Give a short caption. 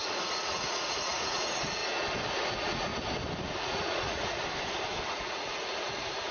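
DeWalt jobsite table saw ripping a wooden panelling strip to width, running loud and steady.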